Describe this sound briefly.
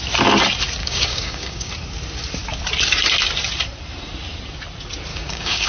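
Pineapples being handled and shifted in a plastic basket: their stiff, spiky crown leaves rustle and scrape against each other and the basket.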